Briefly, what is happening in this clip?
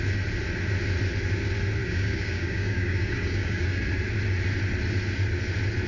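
Snowmobile engine and track running steadily at cruising speed, heard from the rider's seat, with a thin steady whine over the engine's drone.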